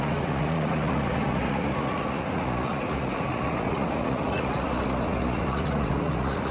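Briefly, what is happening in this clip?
Caterpillar 320D excavator's diesel engine running steadily under working load, with repeated knocks and clatter of stones and the steel bucket as it dumps and digs rubble.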